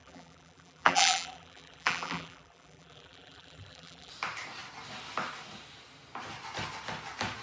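Kitchen knife slicing tomatoes and knocking down on a cutting board: separate irregular chops, the loudest, with a short ring, about a second in, then quicker chops near the end.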